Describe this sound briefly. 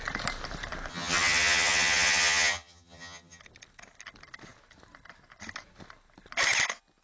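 Airsoft gun firing on full auto.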